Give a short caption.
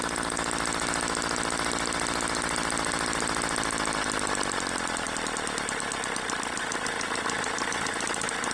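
Small Upshur opposed-twin model internal-combustion engine running on Coleman fuel, a fast steady beat whose speed rises and falls several times.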